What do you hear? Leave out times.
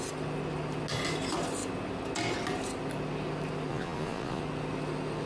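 Metal wire skimmer clinking against the inside of a stainless steel cooking pot of water.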